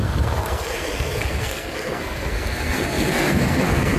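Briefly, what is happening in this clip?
Black Sea surf washing onto the shore, with wind on the microphone.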